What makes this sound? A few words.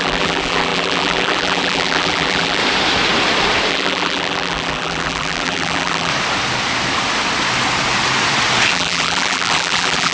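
stream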